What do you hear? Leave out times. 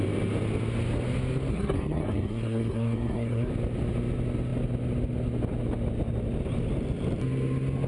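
Honda GL1500 F6C Valkyrie's flat-six engine running under way. Its pitch climbs several times as the throttle opens and falls back as it slows.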